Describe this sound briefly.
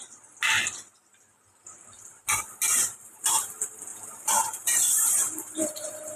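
Metal spatula scraping and knocking against a wok as sliced onions are stirred in hot oil, with a light sizzle.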